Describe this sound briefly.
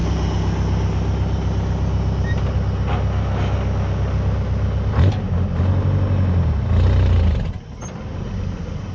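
1974 White Road Boss's 8V71 two-stroke Detroit Diesel running steadily.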